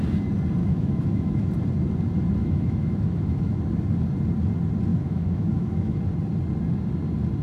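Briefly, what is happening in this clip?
Boeing 767-400ER's GE CF6-80C2 turbofan engines heard from the cabin over the wing, spooling up from idle to takeoff thrust.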